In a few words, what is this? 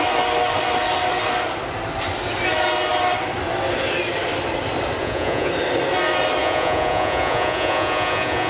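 freight train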